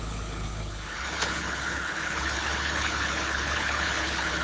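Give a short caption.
BMW E88 engine idling while the steering is turned from lock to lock.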